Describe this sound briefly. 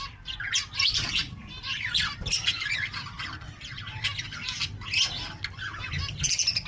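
Mixed calls of budgerigars and zebra finches: a busy, continuous stream of chirps, squawks and wavering warbling chatter, broken by brief pauses.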